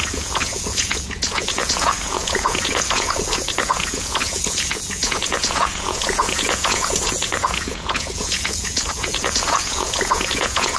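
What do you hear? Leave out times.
Small hand rake scraping and squelching through wet mud, a quick irregular run of short strokes.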